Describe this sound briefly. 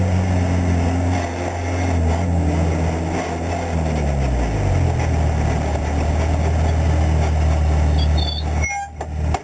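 Racing car's engine heard onboard, an open-cockpit car under way with its pitch rising and falling gently over wind rush.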